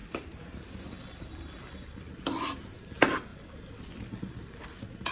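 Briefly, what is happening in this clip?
A steel slotted spatula stirring and scraping grated sweet potato with melting jaggery in a nonstick pan, over a soft sizzle.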